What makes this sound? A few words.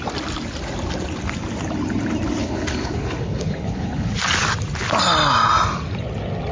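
dog splashing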